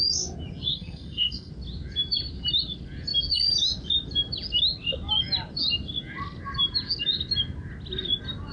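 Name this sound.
bird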